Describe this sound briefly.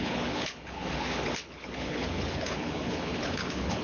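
Manhole ventilation blower running steadily, a low hum and rush of air pushed down its flexible duct into the vault, with a few light knocks from climbing down the ladder.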